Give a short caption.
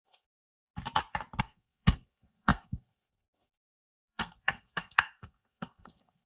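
Hands unboxing a remote-control toy car: scattered sharp clicks and knocks of hard plastic, with a few short rustling spells of packaging. No motor is running.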